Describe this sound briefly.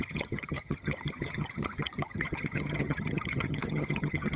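Scuba diver breathing through a regulator underwater.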